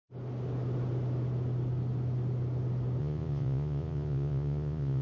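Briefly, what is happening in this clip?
Steady engine drone with a strong low hum and air noise, heard inside the cabin of a small private plane in flight.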